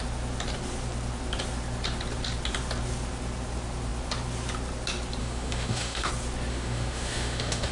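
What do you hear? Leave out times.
Typing on a computer keyboard: irregular runs of keystrokes over a steady low hum.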